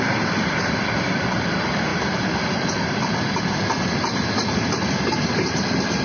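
Freight train of tank cars and open wagons rolling past at speed: a steady, loud rumble of wheels on rail, with sharp clicks as the wheels cross rail joints from about two and a half seconds in. At the start, the tail of an ED4M electric multiple unit rushes by.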